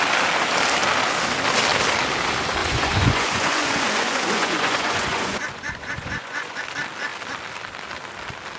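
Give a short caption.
Floodwater from an overflowing pond running fast over the ground, a loud steady rush with a few low thumps.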